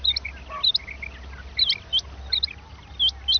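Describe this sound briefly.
Male quail (batair) calling over and over in short, sharp, high-pitched notes. A steady low hum runs beneath.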